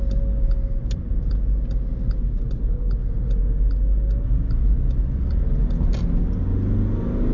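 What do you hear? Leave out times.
In-cabin sound of a 2010 Skoda Fabia II's 1.6 TDI four-cylinder diesel driving steadily on a wet road: a constant low engine and road rumble with tyre noise.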